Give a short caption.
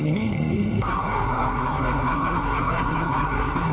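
ATV engine running steadily while towing a utility spreader.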